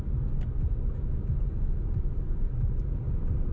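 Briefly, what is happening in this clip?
Steady low rumble of a car driving on a winding road, engine and tyre noise heard from inside the cabin.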